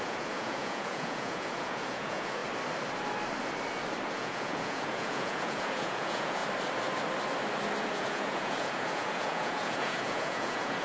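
Steady rush of a fast-flowing river, an even hiss of water.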